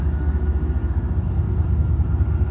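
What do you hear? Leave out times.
Diesel locomotives running, a loud, steady low rumble.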